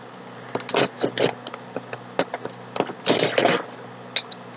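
Cardboard subscription box being opened by hand: a string of short, irregular scratches and scrapes of cardboard and tape, starting about half a second in.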